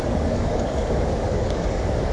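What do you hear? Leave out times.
Steady engine and road rumble heard from inside a moving bus.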